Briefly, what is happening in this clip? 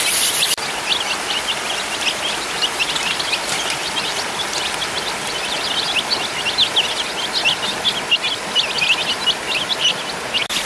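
A few sharp knocks.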